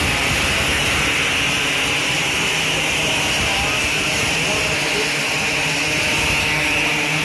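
A pack of 270 micro sprint cars racing on a dirt oval, their single-cylinder four-stroke engines running hard together in a loud, steady drone.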